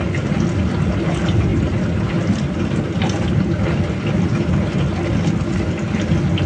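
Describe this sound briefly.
Dishwasher running its wash cycle: a steady, low rush of water spraying and churning inside the tub, with a hum underneath and faint scattered ticks.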